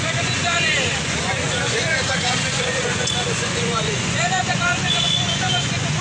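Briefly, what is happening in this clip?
A crowd of men's voices shouting together over a loud, steady low rumble.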